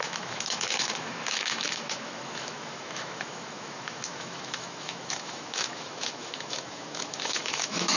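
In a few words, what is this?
plastic bag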